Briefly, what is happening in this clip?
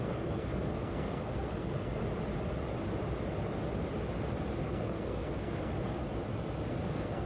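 Hot air balloon's propane burner firing.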